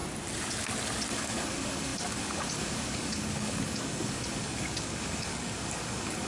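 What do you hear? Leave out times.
Kayak paddles working the water of a slow river: blades splashing and dripping over a steady wash of water noise.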